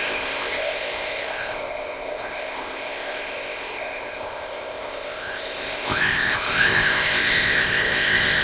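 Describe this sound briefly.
The RC hydraulic excavator's electric hydraulic pump whines steadily.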